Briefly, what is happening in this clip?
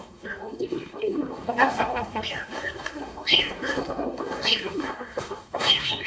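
Chickens clucking, with pigeons cooing among them.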